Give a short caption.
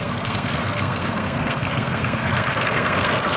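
A golf cart towing a chained toy car drives past on gravel, its motor running and the wheels rolling over the stones.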